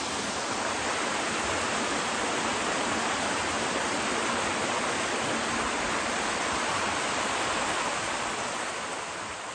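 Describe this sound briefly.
Small rocky stream rushing and splashing over boulders in little cascades.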